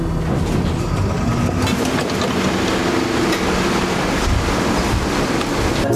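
Steady rumble of a bus ride and street traffic, with a low engine hum underneath.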